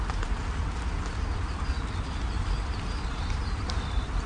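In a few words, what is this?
background noise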